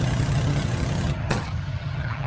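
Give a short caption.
Tank engine running heavily, heard in several spliced clips that cut in and out.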